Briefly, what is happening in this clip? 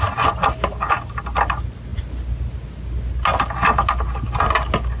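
Plastic clicking and scraping as a Mitsubishi FG-1E fluorescent glow starter is twisted in its socket by hand, in two rattling bursts with a few single clicks after, over a low steady hum.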